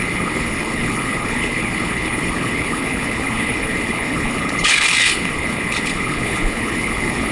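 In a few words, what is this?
blower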